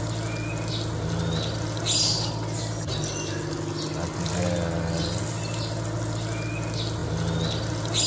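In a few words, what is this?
hose spray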